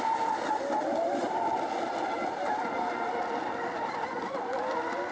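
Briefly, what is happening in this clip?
Several radio-controlled 1/8-scale racing hydroplanes running flat out together on the water: a continuous buzzing whine of several pitches that waver against one another.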